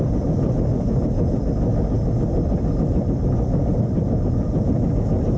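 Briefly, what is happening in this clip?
Taff Vale Railway No.85, an 0-6-2 tank steam locomotive, running along the line, heard from a camera on the engine itself: a loud, steady rush of running noise with no clear exhaust beat.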